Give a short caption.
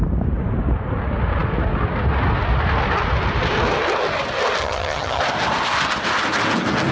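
Fighter jet flying past low.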